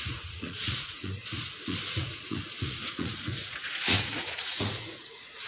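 Dry bean husks and stalks rustling and crackling as they are swept together by hand into a pile, in swells about once a second, with a louder rustle about four seconds in.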